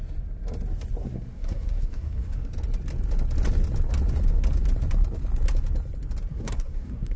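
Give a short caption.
Steady low rumble of a moving vehicle on the road, with frequent small knocks and rattles scattered through it.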